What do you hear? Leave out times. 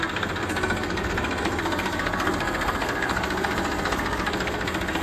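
Massey Ferguson 7250 DI tractor's diesel engine idling steadily with a rapid knocking clatter.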